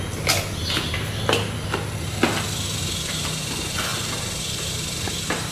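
A deer chewing food, with a few sharp crunches roughly a second apart, over a low steady hum.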